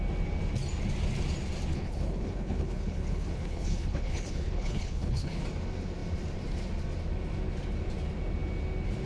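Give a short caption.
Scania Citywide 12LF CNG city bus heard from inside the cabin while driving: a steady low drone from its Scania OC09 compressed-natural-gas engine, with road noise and occasional rattles from the interior fittings.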